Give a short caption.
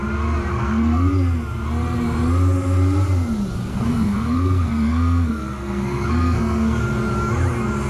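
RC hovercraft's electric motors and propellers running, heard from on board. The lift fan gives a steady hum, while the twin thrust propellers' pitch keeps rising and falling as their throttle changes, over rushing air.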